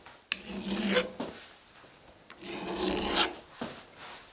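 Hand file rasping across the edge of a steel ball-peen hammer head's strike face to put a small chamfer on it: two slow strokes, each about a second long, with a few light clicks between them.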